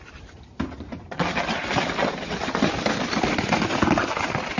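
Dense scraping and crunching on icy, crusted snow, starting about one and a half seconds in, as a dog shoves a round black object across it.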